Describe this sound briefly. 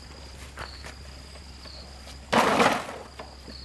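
Insects chirping in a steady high pulsing trill.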